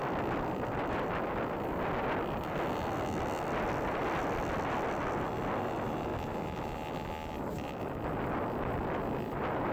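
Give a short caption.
Wind rushing over the microphone of a vehicle moving at road speed, with an engine running beneath it.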